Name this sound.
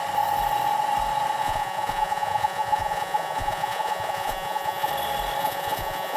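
lathe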